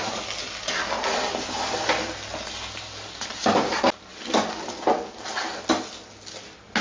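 Wooden spatula stirring and turning thick semolina upma in a pan: soft scraping and mashing, with a run of sharper scrapes from about three seconds in.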